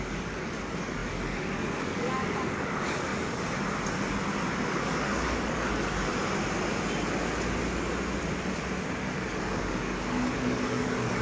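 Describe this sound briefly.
Steady road traffic noise from cars and motorcycles on a busy multi-lane city road.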